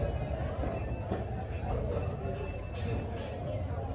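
Busy market ambience: vendors and shoppers talking in the background over a steady low rumble, with a few brief knocks and clatters.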